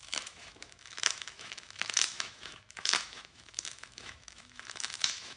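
Floam slime full of tiny foam beads being squeezed and kneaded in the hands, a squish about once a second.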